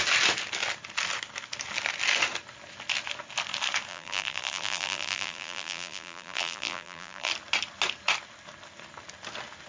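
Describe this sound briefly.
Plastic ramen seasoning sachets crinkling and being torn open, in irregular bursts of crisp crackles and sharp clicks, the longest burst near the two-thirds mark. Underneath, a steady low hiss of the pot cooking on the stove.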